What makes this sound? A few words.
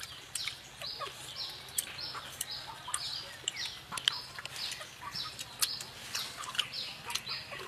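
bird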